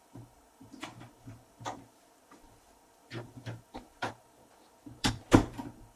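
Scattered light taps and knocks from kittens moving about and feeding in a wire dog crate with steel bowls. Two louder knocks come close together about two-thirds of the way through.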